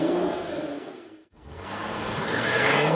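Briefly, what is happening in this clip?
Mercedes-AMG GT 43's 3.0-litre inline-six idling steadily, its idle speed stepping down and up a few times.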